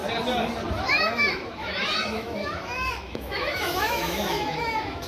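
Children's voices chattering and calling out, with a run of high-pitched shouts in the middle.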